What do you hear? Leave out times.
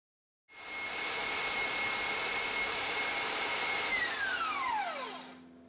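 KitchenAid stand mixer with a wire whisk whipping cream-cheese whipped-cream frosting to stiff peaks.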